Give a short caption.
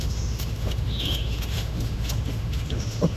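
Pigs, a sow and her piglets, rooting and snuffling in dry dirt and twigs while eating, with soft grunts and occasional short high piglet squeaks.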